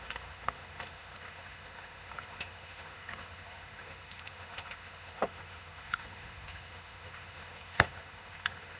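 Wooden chopsticks and a spoon clicking and tapping against plastic takeout containers, scattered single taps with the loudest about seven and a half seconds in, over a steady low rumble.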